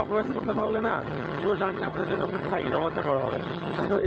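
A man talking over a steady low hum of an idling vehicle engine.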